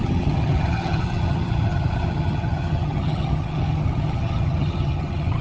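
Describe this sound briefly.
Diesel engines of a JCB backhoe loader and loaded Sonalika tractors running steadily.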